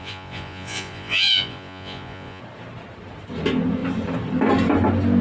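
A cat meows once, a short call about one and a half seconds in. Just past the middle a low steady droning hum comes in and grows louder, with a couple of sharp knocks.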